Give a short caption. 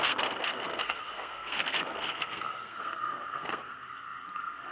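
Wind buffeting the microphone on a ship's open deck in rough seas, with waves breaking and spray washing over the deck.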